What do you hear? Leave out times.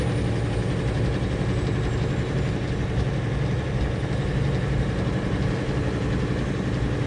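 Logging truck's diesel engine running with a steady low drone.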